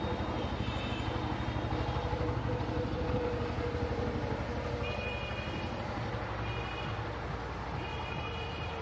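Steady motor-vehicle engine drone with several short, high horn toots over it; the sound cuts off abruptly near the end.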